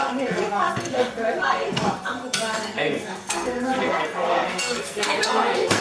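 Cutlery and plates clinking as food is served out with serving utensils, several sharp clinks among ongoing table conversation.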